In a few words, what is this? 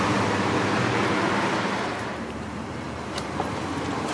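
road traffic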